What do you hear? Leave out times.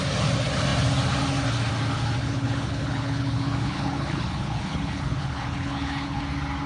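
GO Transit bilevel commuter train passing close and pulling out of the station: a steady low rumble with the rush and rattle of the coaches' wheels on the rails, fading gradually as the train draws away.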